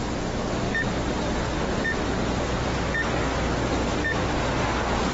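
Hospital heart monitor beeping faintly: a short, high single beep about once a second, five times, keeping time with the unconscious patient's heartbeat, over a faint low hum.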